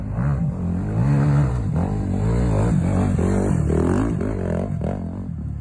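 Enduro motorcycle engines revving up and down over and over as the bikes work through rough ground, one passing close by.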